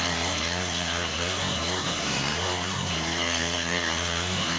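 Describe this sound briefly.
CY80 walk-behind power tiller's small engine running steadily under load as its rotary tines churn cloddy soil.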